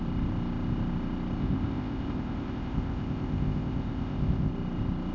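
Small outboard motor running at a steady throttle, pushing a sailboat along under power, with an even engine note.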